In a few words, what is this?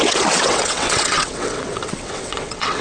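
water splash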